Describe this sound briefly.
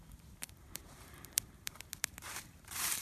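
Wood campfire crackling, with frequent sharp pops and snaps over the low noise of the flames.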